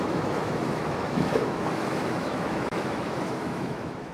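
Wind on the microphone over choppy canal water churned by boat wakes, a steady rushing that fades down near the end.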